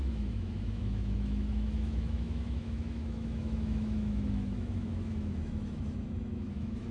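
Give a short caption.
Scania DC9 diesel engine and ZF Ecomat 5HP500 automatic gearbox of a Scania N230UD OmniCity bus, heard from inside the passenger saloon.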